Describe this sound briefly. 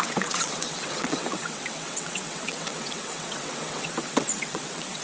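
A hooked bass splashing and thrashing at the surface as it is reeled to the side of the kayak, with light water sloshing and scattered small clicks.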